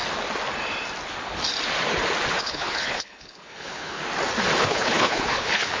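Surf washing on the shore, with wind buffeting the microphone. The sound drops away abruptly a little over three seconds in, then swells back up.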